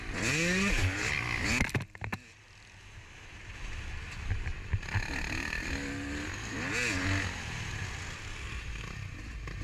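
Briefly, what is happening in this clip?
Motocross bike engine under race throttle, the pitch sweeping up and falling back again and again as it revs through the gears and eases off for turns.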